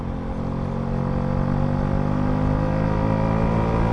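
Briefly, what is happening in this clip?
Yamaha Jupiter Z underbone motorcycle's single-cylinder four-stroke engine running on the road, its note climbing slowly and steadily as it accelerates.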